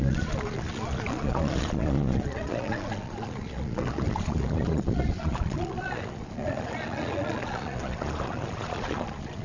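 Wind buffeting the microphone in uneven gusts, with faint chatter of onlookers underneath.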